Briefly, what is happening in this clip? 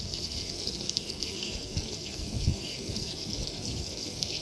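Water spraying from a row of nozzles on a pipe along the top of solar panels: a steady hiss with scattered small drips and splashes on the wet glass.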